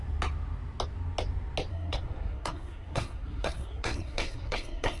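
Chalk ticking against a blackboard in quick short strokes, about four a second, as section hatching is shaded in.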